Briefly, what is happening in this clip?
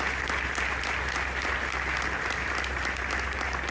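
Audience applauding: a dense, steady round of many hands clapping.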